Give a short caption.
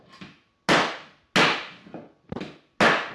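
Claw hammer striking a 2x4 wood block held against the edge of a luxury vinyl plank, knocking the planks together to close the gaps in the seams. About eight sharp knocks at irregular intervals, each dying away quickly.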